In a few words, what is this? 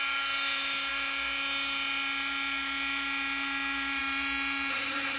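rotary tool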